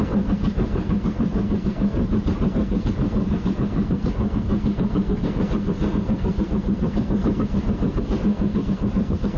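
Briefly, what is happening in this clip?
GWR small Prairie 2-6-2 tank locomotive No. 5542 running along the line at speed: a rapid, even pulsing over a steady low hum.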